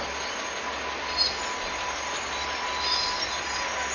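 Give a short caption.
KiHa 40-series diesel railcar drawing to a stop.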